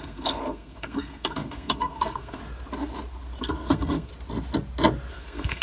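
Jeweller's saw blade and a small sheet of metal making faint, irregular clicks and taps against the wooden bench pin as the piece is turned and repositioned on the blade, with a sharper tap near the end.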